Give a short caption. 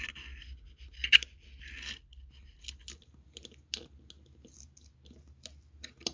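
A heat gun runs with a steady blowing hiss and a single whine.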